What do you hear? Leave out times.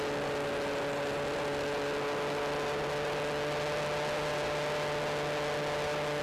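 Electric motor and propeller of a Hobbyking SkyEye FPV plane, heard from the onboard camera in flight: a loud, steady drone with two clear tones over wind rush.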